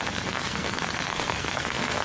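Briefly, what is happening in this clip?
Steady rain falling: an even hiss with a dense scatter of small drop ticks.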